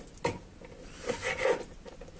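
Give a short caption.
A kitchen knife cutting raw boneless chicken breast into cubes on a wooden cutting board. About a dozen irregular knocks of the blade meeting the board, with softer slicing and scraping of the meat between them.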